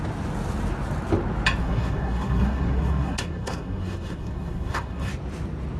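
A metal hand trowel clinking and scraping against a terracotta plant pot as it digs into the soil: a handful of sharp clinks spaced a second or two apart.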